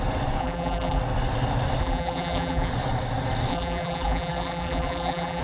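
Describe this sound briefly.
Kirovets K-744 tractor's diesel engine running steadily under load while it pulls a disc harrow, a constant heavy drone.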